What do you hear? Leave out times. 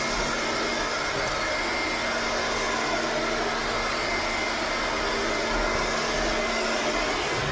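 Bauer 20-volt cordless leaf blower running steadily, a rush of air with a steady whine.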